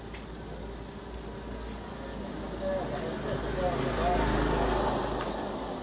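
Car running at low speed, heard from inside the cabin: a steady engine and road rumble that swells to its loudest about four to five seconds in, with faint indistinct voices partway through.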